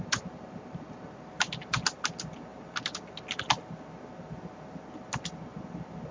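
Computer keyboard being typed on: short bursts of sharp keystroke clicks with pauses between them, ending with two last keystrokes about five seconds in.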